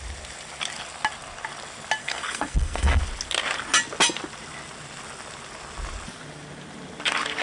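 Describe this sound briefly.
Clam shells clattering and scraping against each other and a clay cooking pot as a wooden spoon stirs them. The clattering comes in bursts.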